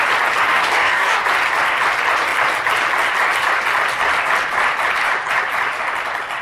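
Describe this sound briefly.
Audience applauding.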